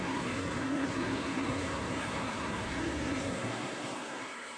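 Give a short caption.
Pesa SA103 diesel railcar approaching, passing close by and pulling away.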